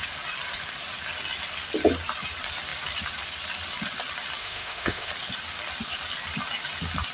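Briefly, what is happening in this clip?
Shredded cabbage and potato pieces sizzling in hot mustard oil in a karahi, with scattered small crackles.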